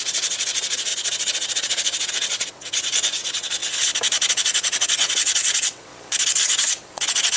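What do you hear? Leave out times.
A small bare diecast metal model-car part being rubbed down by hand with an abrasive.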